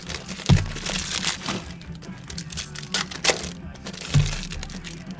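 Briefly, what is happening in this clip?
Trading card pack wrappers from 2017/18 Donruss basketball packs crinkling and tearing as they are ripped open, an irregular crackle, with three dull thumps spread through it.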